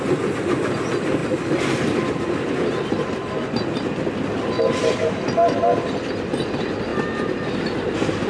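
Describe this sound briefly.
South African NGG16 Garratt steam locomotive No. 129 working up a grade, its exhaust beats slowly growing louder as it approaches.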